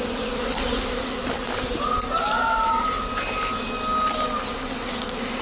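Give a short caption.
Honey bees buzzing steadily as they fly in and out of the hive entrances, foragers returning with pollen.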